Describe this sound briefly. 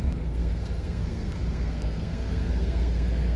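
A car driving on a road: a steady low rumble of engine and tyre noise.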